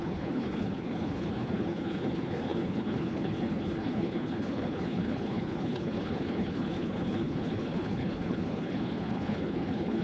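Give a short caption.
Steady cabin noise of a Boeing 767-300ER on final approach with its flaps extended: engine and airflow noise heard from a window seat over the wing, with a steady high whine running through it.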